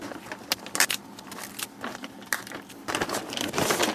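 Clear plastic bag crinkling and crackling as it is worked off a radio by hand, in irregular sharp crackles with a longer rustle near the end.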